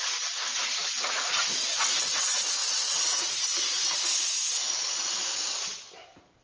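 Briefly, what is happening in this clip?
Compressed-air blow gun blowing off a cleaned drum-brake backing plate: a short blip.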